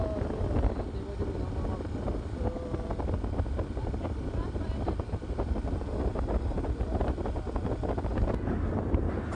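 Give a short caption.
Steady rumble of motorcycle traffic with wind buffeting the microphone, and voices in the background.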